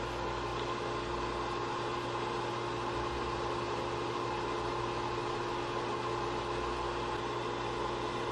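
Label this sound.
fan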